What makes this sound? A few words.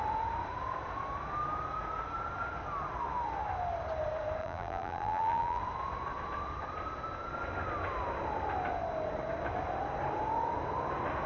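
siren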